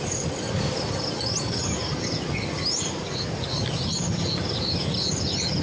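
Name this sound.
insects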